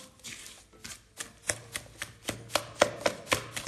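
A hand mixing wet dough in a stainless steel bowl: repeated wet slaps and squelches, about three a second, growing louder through the second half.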